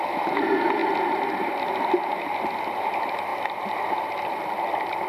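Steady rushing water noise heard through a submerged camera, with faint scattered clicks over it.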